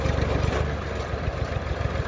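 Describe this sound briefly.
IMT 558 tractor's diesel engine running steadily under load as it hauls a mounted three-furrow plough up out of the field onto the road.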